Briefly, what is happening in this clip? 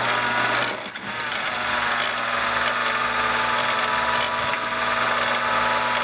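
Chinese mini metal lathe running with a steady motor whine while a tailstock-chuck drill bit drills into a spinning aluminum puck.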